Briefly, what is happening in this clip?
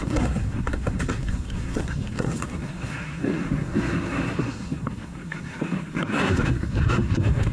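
Rustling and handling noise close to the microphone as a fish is handled in long grass, with small clicks and a low rumble of wind on the microphone.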